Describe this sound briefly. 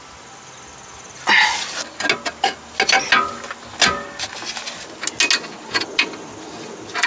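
Ratchet wrench clicking in short runs of strokes.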